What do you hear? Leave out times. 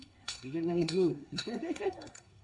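A metal fork clicking and scraping against a glass plate of spaghetti, several separate light clinks.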